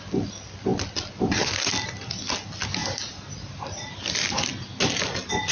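A paper envelope and a card being handled close to the microphone: irregular rustling and crinkling with a few sharp taps.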